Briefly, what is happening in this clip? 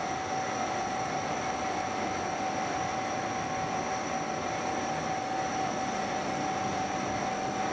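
CNC turning machine cutting a metal part under flood coolant: a steady, unchanging machine whine with a constant high tone, over the hiss of coolant spraying.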